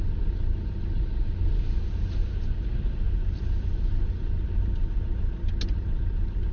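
Steady low rumble of engine and road noise inside the cabin of a Maruti Suzuki S-Cross driving slowly along a street. Two short clicks come near the end, about a second apart.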